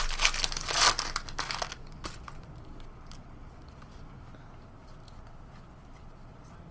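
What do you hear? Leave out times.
Foil wrapper of a trading-card pack being torn open and crinkled in the hands, in two noisy, crackling stretches.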